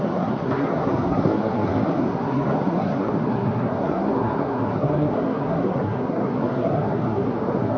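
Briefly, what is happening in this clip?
Steady background noise: an even rushing sound over a low hum, unchanging throughout.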